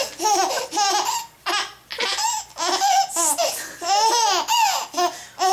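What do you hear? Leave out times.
A four-month-old baby laughing hard.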